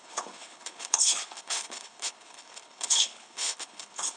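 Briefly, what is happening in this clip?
Metal tongs tossing a dressed salad in a stainless steel mixing bowl.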